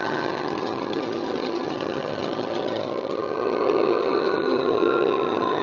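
Sound decoder in a model Class 59 diesel locomotive playing an EMD two-stroke diesel engine running under way, through the model's small speaker. Several held tones glide slowly down in the second half, and the sound grows louder about three and a half seconds in.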